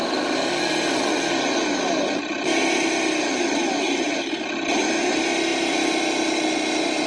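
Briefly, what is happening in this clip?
Simulated engine sound from an RC crawler's sound module, played through its onboard speaker and running continuously with small rises and falls in pitch as the throttle changes.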